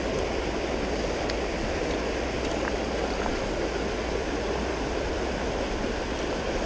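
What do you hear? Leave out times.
Steady rush of a flowing stream.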